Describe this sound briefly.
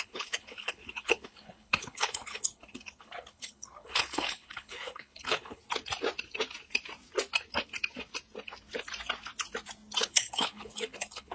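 A person chewing seafood at close range, with a dense, irregular run of crunches and clicks.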